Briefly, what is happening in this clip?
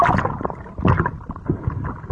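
Field sound at sea from around a rescue boat.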